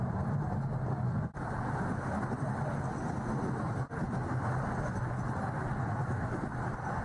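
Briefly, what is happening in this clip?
Riding in an open passenger coach of a narrow-gauge park railway: a steady rumble of the coach's wheels running on the rails.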